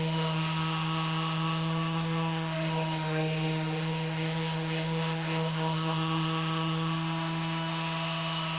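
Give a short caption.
Electric orbital sheet sander running steadily, its pad scrubbing over a wooden cheese board with cured epoxy resin to smooth away resin leftovers and imperfections.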